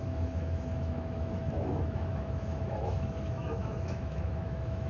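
MTR Island Line M-Train metro car heard from inside, running through a tunnel and into a station: a steady low rumble of wheels on rails with a constant whine.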